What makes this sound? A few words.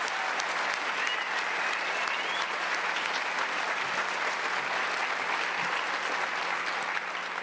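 audience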